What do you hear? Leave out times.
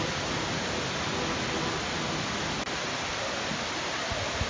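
Tinago Falls, a tall waterfall, pouring into its plunge pool: a steady rush of falling water.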